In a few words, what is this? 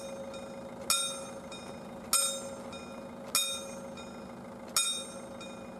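crossing bell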